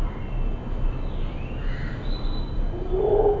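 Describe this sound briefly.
Howler monkeys calling from the trees.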